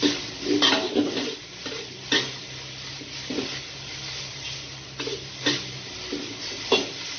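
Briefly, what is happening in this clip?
Noodles stir-frying in a wok over a gas burner: a steady sizzle.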